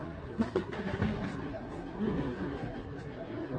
Av. Auro Soares de Moura Andrade - Barra Funda, São Paulo - SP, 01156-001, Brasil - interior do vagão de trêm
captação estéreo com microfones internos
- Barra Funda, São Paulo - SP, Brazil